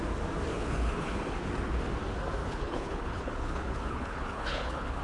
Rijeka, Croatia - Book Caffe Living Room 2
January 2017